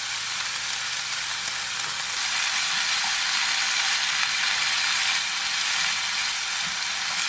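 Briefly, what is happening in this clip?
Pork and bean sprouts sizzling in a frying pan as they are stir-fried, with a few sharp clacks of the spatula against the pan.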